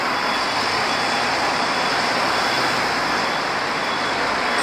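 Steady street traffic noise from passing road vehicles.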